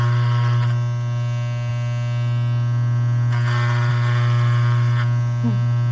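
Electric hair clipper running close to the microphone with a steady buzz. Its blades rasp in three stretches as they cut through a pigtail of hair.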